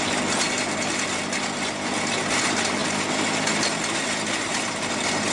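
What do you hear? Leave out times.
Indistinct voices talking over a steady low mechanical hum, with no clear words.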